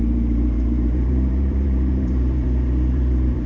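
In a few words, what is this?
car engine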